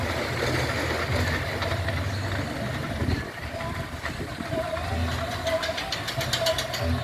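A steel fairground roller coaster running: a low rumble from the cars rolling on the track and from the ride's machinery, with a burst of rapid clicking about five seconds in.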